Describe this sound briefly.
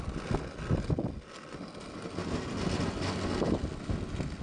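Battery-powered DIY garden tractor ploughing snow with a front blade as it drives past and away.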